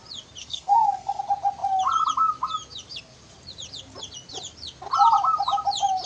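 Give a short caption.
Zebra dove (perkutut) singing.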